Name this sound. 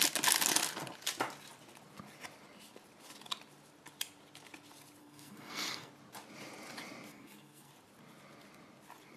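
card wrapper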